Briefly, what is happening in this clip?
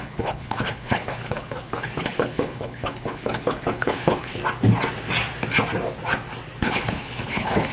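Plastic spatula stirring batter in a plastic mixing bowl: quick, repeated scraping strokes.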